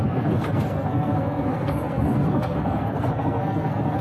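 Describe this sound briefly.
Steady engine hum from a wooden fishing boat at sea, with a few sharp clicks on deck.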